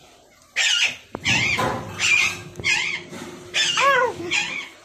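A baby squealing and babbling: about six short high-pitched calls, each rising and falling in pitch, with brief pauses between them.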